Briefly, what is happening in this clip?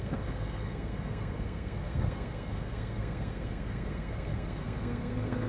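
Excavator demolishing a wood-framed house: timber and debris crack, splinter and crash under the bucket over the steady running of the excavator's engine. Several loud crashes come in separate bursts.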